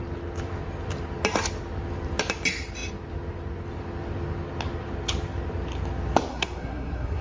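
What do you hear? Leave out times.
Scattered light clinks and clicks of a spoon and plate during a meal, over a steady low hum.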